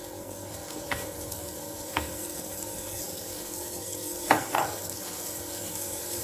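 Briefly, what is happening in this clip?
Ground dal paste frying gently in melted ghee in a nonstick frying pan, a steady sizzling hiss that grows slowly louder. A few short knocks against the pan stand out.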